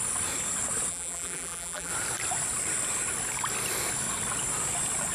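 Shallow stream water flowing over pebbles, a steady rush, with a few faint ticks and a steady high-pitched whine above it.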